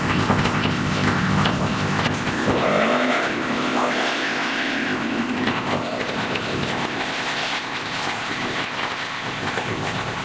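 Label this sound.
4x4 engine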